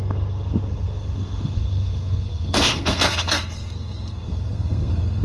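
Tow-hook load-test rig under heavy strap tension, with a steady low hum. About two and a half seconds in comes a sudden clatter of sharp metallic clanks and clinks lasting just under a second, as the Schweizer tow hook lets go under load.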